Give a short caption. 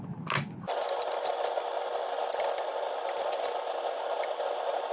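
Air rifle action and stock being handled and assembled with a small hand tool: scattered light clicks, taps and scrapes.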